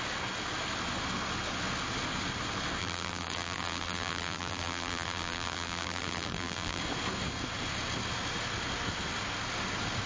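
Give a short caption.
The engine of a miniature railway locomotive running steadily as the train travels, heard close up from behind the driver, with the noise of the running train mixed in.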